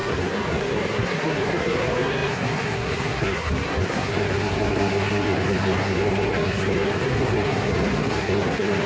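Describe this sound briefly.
A steady mechanical hum with a constant low drone that does not change.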